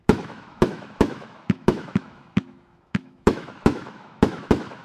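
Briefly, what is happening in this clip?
The 'American Heart' consumer fireworks cake firing.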